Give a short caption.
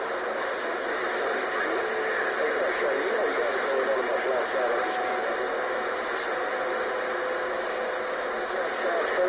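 CB radio receiver in rough band conditions: a steady rushing static.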